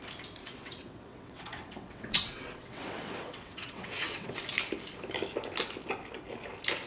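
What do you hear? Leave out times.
A person eating spicy noodles close to the microphone, slurping and chewing with wet mouth sounds. Many short, sharp clicks and smacks come at an irregular pace.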